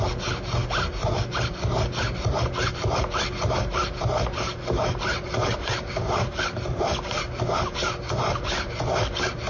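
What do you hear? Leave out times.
Veritas miniature shooting plane being pushed back and forth along its shooting board, its blade shaving the edge of a small piece of basswood.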